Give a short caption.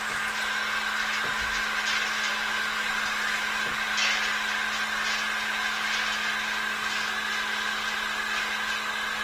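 Märklin 74861 model railway turntable running, its drive motor giving a steady whirr as the bridge turns.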